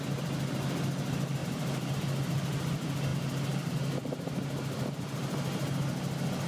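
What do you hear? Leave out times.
Robinson R44 Raven II helicopter in flight, heard from inside the cabin: its Lycoming six-cylinder engine and rotors make a loud, steady drone with a strong low hum.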